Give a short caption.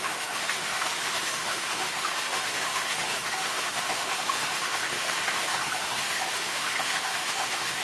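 Pond water running steadily through a DIY pond filter made from a 50-gallon aquarium tank, trickling and splashing into its filter-sock chambers.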